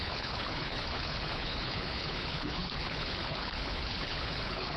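Steady low hiss with a few faint, scattered ticks.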